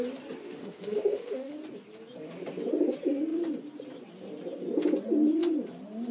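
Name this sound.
pigeon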